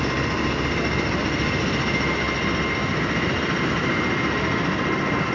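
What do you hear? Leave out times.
Humvee ambulance's diesel engine running as it drives away over soft ground: a steady engine noise with a thin, unchanging high whine over it.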